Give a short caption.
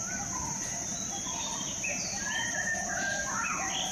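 Several birds calling and chirping over one another in short, quick phrases, over a continuous high-pitched insect buzz.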